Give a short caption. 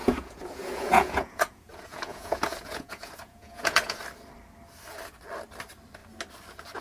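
Cardboard packaging being handled: irregular scrapes, taps and rustles as a small box is lifted out and opened.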